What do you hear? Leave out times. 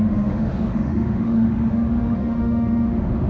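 Lamborghini Aventador SV Roadster's V12 exhaust cruising at steady revs inside a road tunnel: a loud, even low drone with no pops or crackles.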